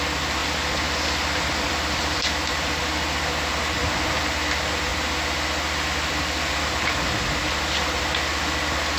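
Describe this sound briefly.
Steady low hiss and electrical hum of the control-room audio line, with a few faint, brief clicks.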